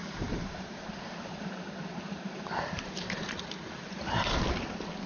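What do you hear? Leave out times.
Mountain stream water running steadily, with splashes and handling noises in the shallows at intervals.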